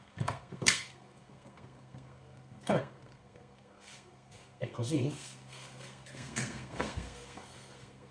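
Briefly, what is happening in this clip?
A Lenovo ThinkPad L480 laptop being seated in its docking station and handled on a desk: a few sharp plastic clicks and knocks.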